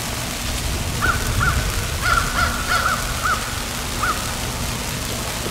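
Birds calling: a run of about nine short, rising-and-falling calls over about three seconds, some overlapping, starting about a second in.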